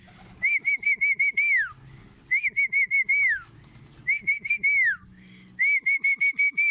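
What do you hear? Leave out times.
A pigeon keeper's feeding-call whistle.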